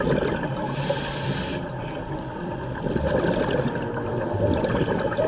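Scuba diver breathing through a regulator underwater: a short hiss of inhalation about half a second in, and a longer rush of exhaled bubbles in the second half.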